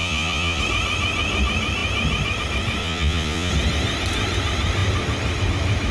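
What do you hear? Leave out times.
South Western Railway Class 444 Desiro electric multiple unit pulling out of the station.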